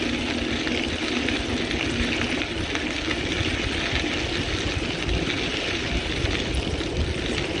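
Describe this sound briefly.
Bicycle tyres rolling at speed over a crushed-stone rail-trail surface.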